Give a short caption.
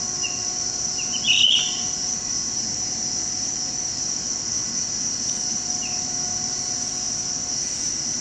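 Steady high-pitched chorus of crickets.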